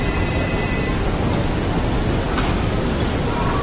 Palaiologou, Corfu, Greece - Agiou Charalabou Square - Πλατεία Αγίου Χαραλάμπου
People talking. The sound of a ringing phone in the background.
Kerkira, Greece, 16 April